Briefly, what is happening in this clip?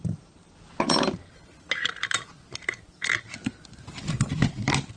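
Clinks and knocks of a glass jar being handled: a spoon and a small plastic bottle are set down, a screw lid is put on the jar, and the jar is turned over and set down on the table. The sharp knocks are scattered.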